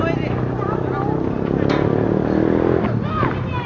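Short voice calls from people on an open field, over a low steady engine-like drone that swells around the middle and fades near the end.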